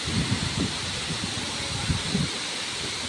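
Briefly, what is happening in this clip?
Steady rushing of a tall waterfall plunging into its pool.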